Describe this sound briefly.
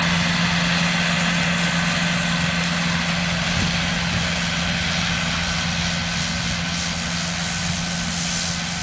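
Kubota farm tractor's diesel engine running steadily while pulling a disc implement through the soil, a constant low hum that slowly fades as the tractor moves away.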